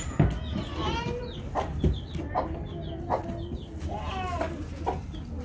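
Chickens clucking: a string of short calls that slide down in pitch, with a few sharp knocks mixed in.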